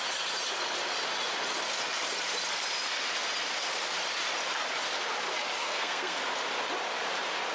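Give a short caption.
Caterpillar 352F high-reach demolition excavator at work, a steady din of engine, hydraulics and dust-suppression water spray. Scattered sharp cracks and knocks of concrete breaking and debris falling cut through it.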